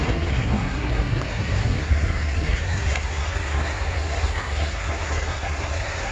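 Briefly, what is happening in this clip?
Low, steady rumble of a Kansas City Southern train slowly fading away after its last car has passed, over the rush of a shallow creek.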